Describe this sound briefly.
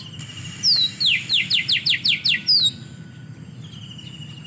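Oriental magpie-robin calling.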